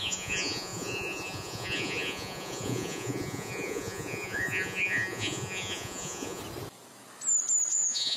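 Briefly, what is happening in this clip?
Many small birds chirping and singing in quick, overlapping high calls over a steady background hiss.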